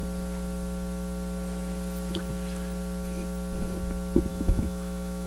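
Steady low electrical hum from the room's microphone and sound system, with a few faint small knocks.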